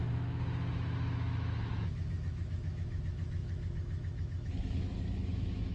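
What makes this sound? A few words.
van engine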